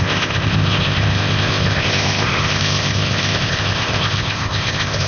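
A Supermarine Spitfire's Rolls-Royce Merlin V12 engine droning steadily in flight, with a hiss that grows louder about two seconds in.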